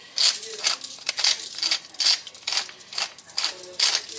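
Wooden pepper mill twisted back and forth, grinding peppercorns in short rasping strokes, about two a second.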